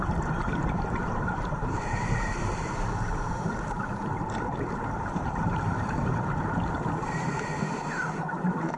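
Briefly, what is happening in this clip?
Underwater sound through a camera housing: a steady rumbling hiss.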